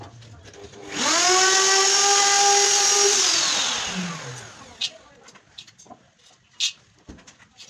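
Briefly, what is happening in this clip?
Hand-held electric drill running in two bursts.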